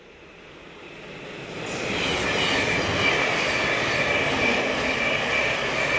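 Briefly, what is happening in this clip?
Thameslink Class 700 electric multiple unit approaching and passing close at speed.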